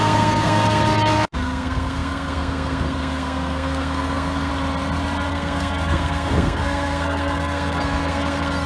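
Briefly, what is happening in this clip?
Same Audax 220 tractor's diesel engine running steadily under load while driving a Maschio Aquila power harrow through dry soil.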